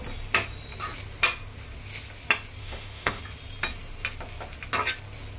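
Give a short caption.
Steel spoon stirring and scraping shredded chicken around a frying pan, clinking against the pan at irregular moments, over a faint sizzle as the filling dry-roasts on the heat.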